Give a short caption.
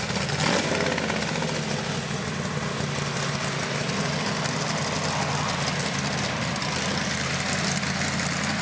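AC Cobra's V8 running at low speed through its side-exit exhaust pipes as the car is driven off.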